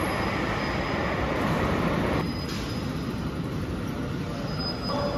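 Metro Bilbao underground train running through the station: a steady rumble of wheels and motors with a faint, thin, high wheel squeal coming and going. The sound drops in level near the end.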